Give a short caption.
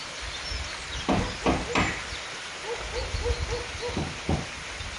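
Outdoor rural ambience.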